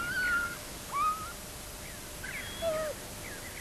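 Tibetan wild dog (dhole) giving high, thin whining calls: a long one that rises and then holds just after the start, a shorter rising one about a second in, and a lower, falling one near the end.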